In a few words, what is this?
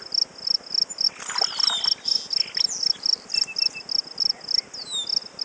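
cricket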